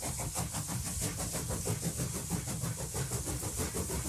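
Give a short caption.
Steam train chugging along: rapid, even chuffs over a steady hiss and a low rumble.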